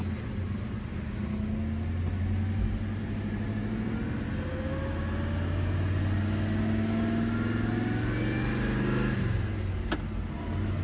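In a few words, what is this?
car engine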